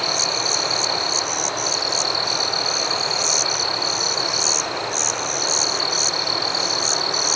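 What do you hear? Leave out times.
Night chorus of calling frogs and insects.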